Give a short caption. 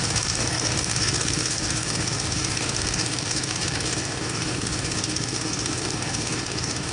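Airplane engine idling steadily, heard from inside the cockpit.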